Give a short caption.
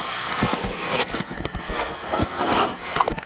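Handling noise of a hand-held phone: irregular rubbing, clicks and knocks as it is moved close against surfaces, over a faint steady hum.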